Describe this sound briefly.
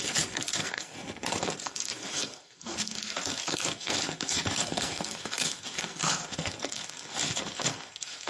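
Packing tape and plastic wrap being torn and peeled off a cardboard box, crinkling and crackling irregularly with sharp rips and short pauses, and a few louder snaps.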